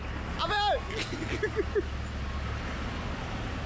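Car engine idling, a steady low hum, beneath a man's short shouts about half a second in.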